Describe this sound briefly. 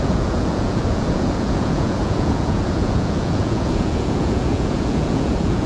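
Steady rushing of river water, with wind blowing on the microphone.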